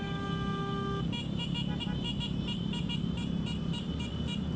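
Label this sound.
motorcycle horn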